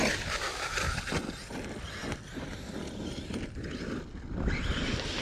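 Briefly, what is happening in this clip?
Traxxas Sledge electric RC monster truck driving on a dirt track.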